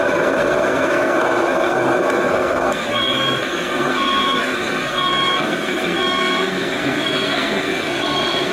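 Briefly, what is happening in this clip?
Reversing beeps from a scale RC truck's sound module.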